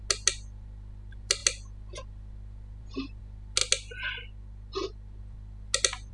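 Computer mouse button clicking in close pairs, four times, with a few fainter short noises between.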